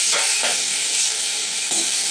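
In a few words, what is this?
frying food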